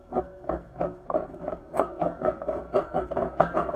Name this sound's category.
Sound effects > Objects / House appliances